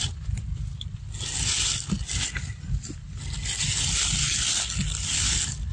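Baby macaque biting and chewing a ripe mango, wet crunchy bites and slurps coming in bursts, longest from about four seconds in. A steady low rumble runs underneath.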